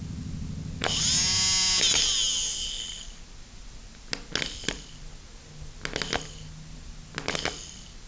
Sound effects > Other mechanisms, engines, machines
Milk frother button
Pushing the rubbery button on the top of a milk frother
button, plastic, press, switch